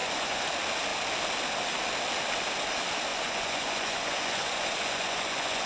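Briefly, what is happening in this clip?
Shallow mountain stream rushing over rocks.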